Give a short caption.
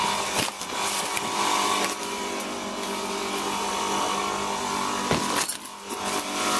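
Steady hum of refrigeration condensing units running, the compressor and condenser fan droning with many pitched tones.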